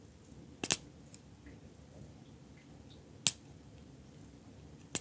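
Metal bracelet links and case of an Invicta Venom Hybrid watch clicking against each other as it is handled: a quick double clink about a second in, then single clinks near the middle and near the end.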